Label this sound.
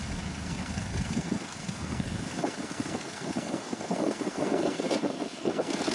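tractor engine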